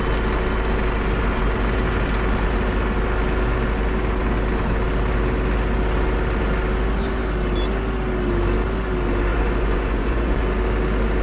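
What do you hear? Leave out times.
Bobcat E42 mini excavator's diesel engine running steadily.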